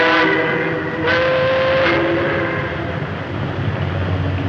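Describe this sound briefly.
Ship's steam whistle sounding in two blasts.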